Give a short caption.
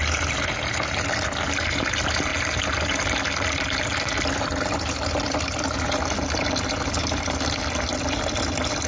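Water trickling, growing gradually louder.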